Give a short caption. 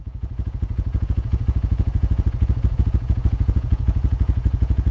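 Bored-up Honda CRF150L single-cylinder four-stroke engine running through a Norifumi Rocket 4 aftermarket exhaust. It idles.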